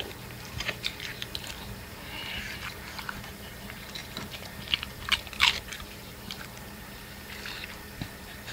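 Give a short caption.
A Jack Russell terrier crunching and chewing food from a bowl of dry kibble and celery pieces: faint, irregular crisp crunches with a few sharper snaps.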